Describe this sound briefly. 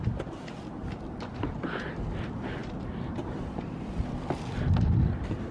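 Stiff-bristled broom sweeping scraps of cracked, dried-out plastic lifeline covering across a boat deck into a plastic dustpan: bristles brushing and small pieces scraping and clicking.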